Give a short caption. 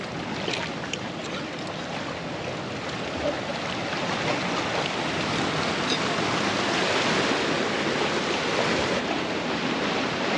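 Ocean surf washing and churning among the rocks of a rocky shoreline: a steady rushing noise that swells and eases slowly.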